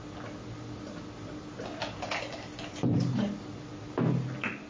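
A person hiccuping: two loud, sudden hiccups about a second apart in the second half, then a smaller one just after, with faint eating clicks before them.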